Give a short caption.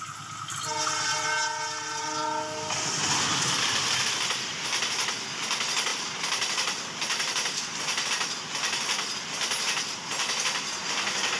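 Indonesian passenger train approaching and passing close by.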